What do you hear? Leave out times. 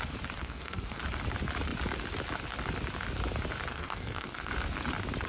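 Light rain pattering on pond water and waterside leaves as a steady dense patter of fine drops.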